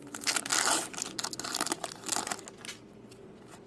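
Foil wrapper of a trading-card pack crinkling and crumpling as it is handled and opened, a run of crackly bursts for the first two and a half seconds or so, then quieter.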